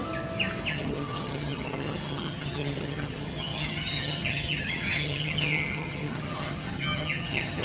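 Birds chirping and calling among trees, with several short chirps and a clear downward-sweeping call a little past the middle, over a steady low background hum of open-air ambience.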